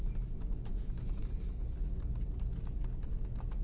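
Typing on a computer keyboard: a quick, uneven run of keystrokes as a short phrase is typed.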